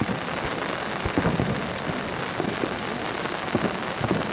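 Heavy downpour drumming loudly on an umbrella held over the microphone, with several dull low thumps.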